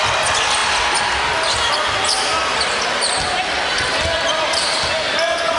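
A basketball being dribbled on a hardwood court, repeated low thuds, under a steady murmur of arena crowd noise.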